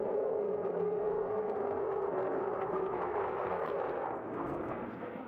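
Jet noise from an SR-71 Blackbird's twin Pratt & Whitney J58 engines as it flies past: a steady rushing sound with a strong low hum, easing off near the end.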